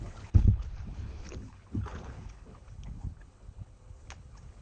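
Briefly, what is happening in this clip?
A kayak being paddled on calm water, heard from a camera on its bow: small splashes and drips of paddle strokes over a low rumble.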